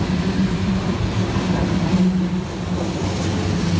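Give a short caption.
Freight cars of a Norfolk Southern train (coil cars, gondolas and flatcars) rolling past at close range: a steady loud rumble of steel wheels on the rails with clickety-clack over the rail joints.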